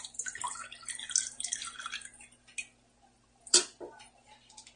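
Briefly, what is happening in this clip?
Whey dripping and trickling in uneven spurts from a cloth bundle of strained curdled milk (chhena) into a glass jug already holding whey.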